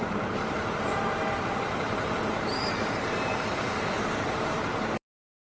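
Steady road and traffic noise heard from a moving vehicle, with a low engine hum under it; it cuts off suddenly about four and a half seconds in, leaving silence.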